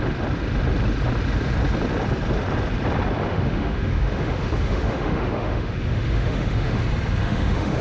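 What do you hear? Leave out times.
Honda CRF motorcycle running steadily under way, its engine and road noise mixed with wind buffeting the microphone.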